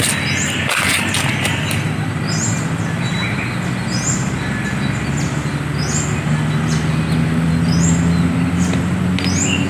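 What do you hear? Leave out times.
Streamside ambience.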